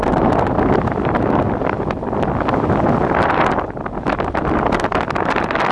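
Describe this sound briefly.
Wind blowing across the microphone in uneven gusts.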